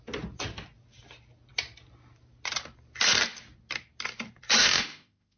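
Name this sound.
impact driver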